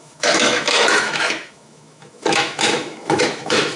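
A SATA data cable being handled and plugged in inside a steel desktop PC case: a clatter about half a second in, then a run of sharp clicks and rattles over the last two seconds.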